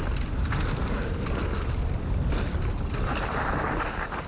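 Mountain bike ride heard from a bike-mounted camera: wind buffeting the microphone over the rolling noise of knobbly tyres on a dirt trail, turning hissier near the end.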